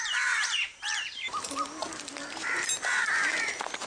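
Birds calling: a run of harsh, crow-like calls in the first second and a half, then thinner high chirps and whistles.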